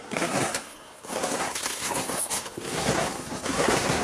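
Footsteps crunching through snow, an irregular crackling crunch that dips briefly about a second in, then carries on.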